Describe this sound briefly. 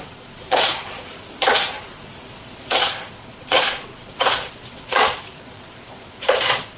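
Chef's knife cutting spring onions into coarse pieces on a wooden cutting board.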